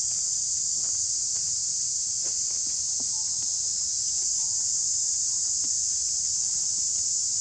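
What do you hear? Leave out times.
Steady high-pitched chorus of insects.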